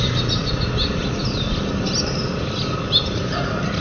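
Birds chirping: short, high, faint calls about twice a second over a low, steady background rumble.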